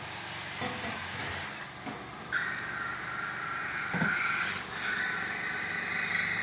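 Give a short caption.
Aluminium spun on a metal-spinning lathe.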